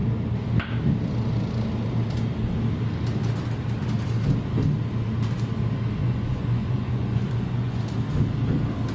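Diesel engines of a KiHa 54 railcar running, heard from inside the cabin as a steady low rumble, with a few light clicks.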